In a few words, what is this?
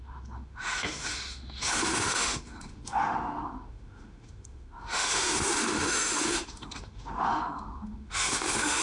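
noodle slurping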